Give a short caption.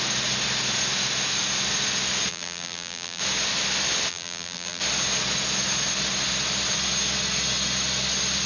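Doosan D24 four-cylinder diesel engine of a Doosan C185 portable air compressor running steadily, with a steady hiss over the engine note.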